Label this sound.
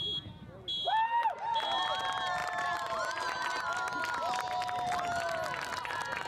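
crowd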